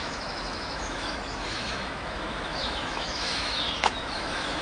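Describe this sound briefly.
Small birds chirping repeatedly over a steady low hum of distant city traffic.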